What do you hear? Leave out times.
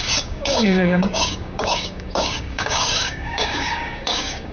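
Metal utensils clinking and scraping against steel cookware in quick, irregular knocks. In the later part a metal spatula stirs and scrapes fried cabbage and carrot around a steel bowl.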